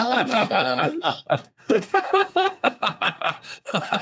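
Several people laughing, with a few broken bits of talk and vocal noises mixed in.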